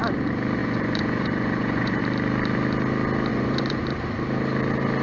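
Yamaha Star Stryker's air-cooled V-twin engine running steadily at cruising speed through a bend, easing slightly about four seconds in.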